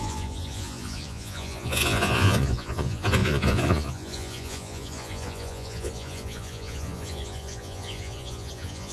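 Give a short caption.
Bonsai scissors trimming a Chinese elm, giving a few faint snips over a steady water-like hiss.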